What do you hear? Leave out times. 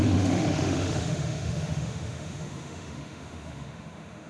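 Trains passing by: two pass-bys, each swelling up and fading away.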